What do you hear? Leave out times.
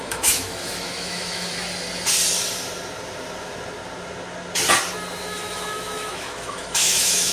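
Running noise of a Long Island Rail Road M7 electric railcar heard inside its small restroom: a steady rumble with a low hum that comes and goes, a few short hisses of air, and several sharp knocks.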